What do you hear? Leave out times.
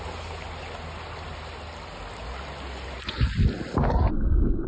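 Creek water running steadily.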